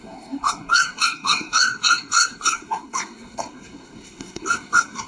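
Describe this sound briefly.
Two-week-old German Shepherd puppies crying.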